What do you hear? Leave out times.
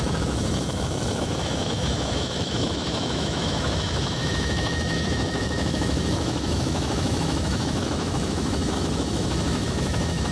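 Helicopter rotor and engine noise heard from inside the cabin: a steady, loud drone with a thin, high, constant whine over it.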